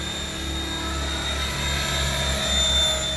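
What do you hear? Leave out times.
Electric Mikado Logo 600 RC helicopter flying passes: the main rotor flutters, and the motor and rotor whine rises and falls in pitch as it speeds by and turns.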